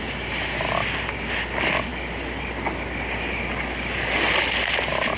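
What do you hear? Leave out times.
Night woods ambience.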